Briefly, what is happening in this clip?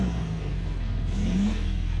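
Ford F450's turbo-diesel engine revving up and down again and again as the truck drives around.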